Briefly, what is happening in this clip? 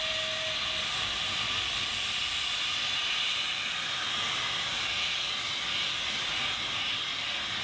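Steam locomotive 46100 Royal Scot standing and venting steam.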